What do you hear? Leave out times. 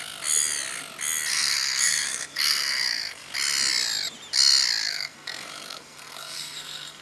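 Caspian terns calling.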